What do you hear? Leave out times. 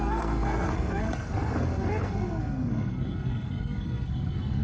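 A group of motorcycles idling and revving, their engine pitch rising and falling again and again.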